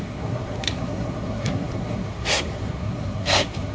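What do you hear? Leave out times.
Scattered sharp clicks and knocks of hand tools and a cordless drill being handled on a steel workbench, over a steady low shop hum; the drill is not running.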